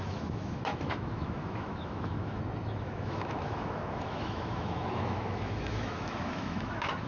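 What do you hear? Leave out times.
Steady outdoor traffic noise.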